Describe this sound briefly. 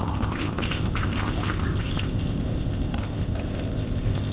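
Tamarind sherbet poured from a pot through a mesh strainer into a bowl.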